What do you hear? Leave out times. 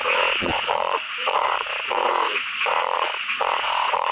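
A dense chorus of many frogs calling at once, with oung (Asian narrow-mouthed frogs) packing the pond in full breeding-season calling.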